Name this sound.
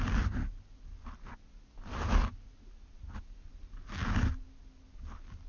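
mic scratching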